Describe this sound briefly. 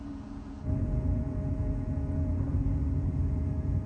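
Steady low drone of a large car ferry's engines and machinery with a constant hum, heard while the ship comes alongside the quay.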